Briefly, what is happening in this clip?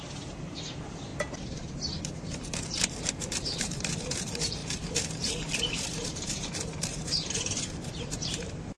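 Onion being grated by hand on a flat metal hand grater.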